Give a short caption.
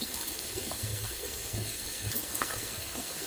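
Small Pomeranian dogs eating from wooden bowls.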